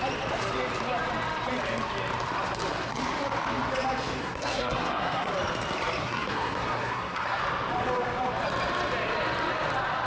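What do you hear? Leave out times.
Pickleball paddles striking a plastic pickleball: repeated sharp pops at irregular intervals, over indistinct voices from players.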